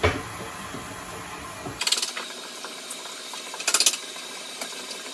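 Electric stand mixer running steadily while it creams butter and sugar, with a knock just after the start and two short bursts of rapid clicking, about two and four seconds in, as eggs are beaten by hand in a small bowl.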